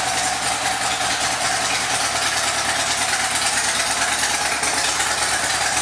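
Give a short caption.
2006 Harley-Davidson Ultra Classic's Twin Cam 88 V-twin engine, just started.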